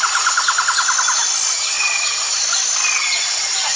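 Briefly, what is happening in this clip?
Tropical jungle ambience.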